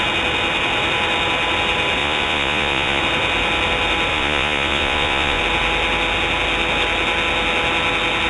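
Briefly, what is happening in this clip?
Steady electrical hum and whine of several fixed tones over a hiss, from a remote-controlled nest camera as it pans.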